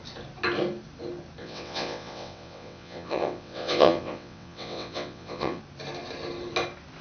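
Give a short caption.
Hand knife paring wood in short, irregular scraping strokes, trimming the shoulder of a turned knob's tenon down to a pencil line so that no raw tenon shows.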